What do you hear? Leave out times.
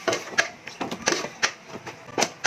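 Meat pieces sizzling faintly in an aluminium pot.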